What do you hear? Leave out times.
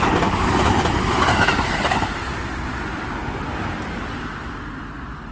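JR Kyushu limited express Nichirin electric train passing close by at speed, its wheels clattering over the rails.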